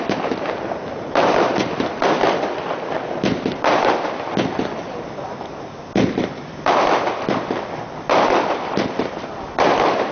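Thunder King 25-shot fireworks cake firing: about a dozen loud, sharp bangs, roughly one a second and often in pairs, each trailing off in echo.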